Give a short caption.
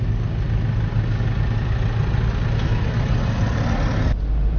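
A vehicle driving.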